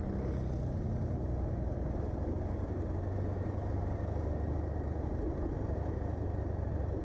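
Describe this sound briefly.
Motorcycle being ridden at low speed, its engine running steadily under a heavy, even low rumble of wind on the camera microphone.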